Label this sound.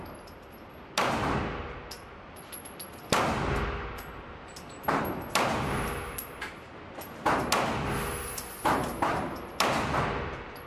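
gunshot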